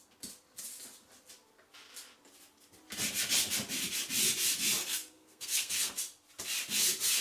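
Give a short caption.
Metal pocket-knife liner plates rubbed by hand against coarse sandpaper in fast back-and-forth scraping strokes.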